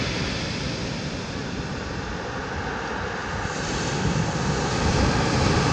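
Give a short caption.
Surf washing over a pebble beach.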